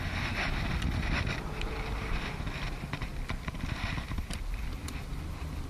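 Wind buffeting an action camera's microphone, a steady low rumble, with a few faint clicks and scuffs.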